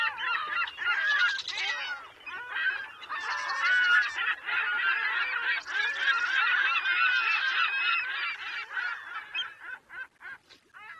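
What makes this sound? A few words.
bird flock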